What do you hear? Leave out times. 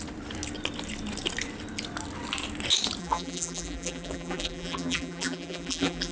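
Close-miked eating of curried meat on the bone by hand: wet chewing, lip smacks and biting at the bone, with many small crackles throughout.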